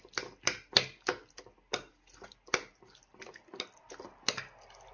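A utensil tapping and scraping against a bowl as minced pork is mixed and broken up in a wet chili sauce, with about three sharp clicks a second and some squishing.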